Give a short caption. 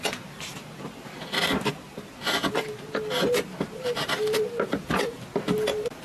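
Hand-pushed U-shaped gouge cutting into wood.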